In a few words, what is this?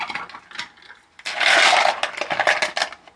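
ice cubes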